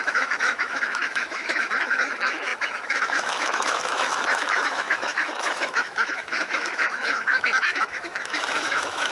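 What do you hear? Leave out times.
A flock of ducks quacking continuously, many calls overlapping into a steady chatter.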